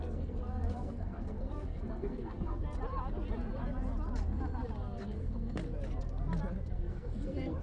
Students waiting for the train in the small town of Court-St-Etienne, a friday evening.
Court-St.-Étienne, Belgium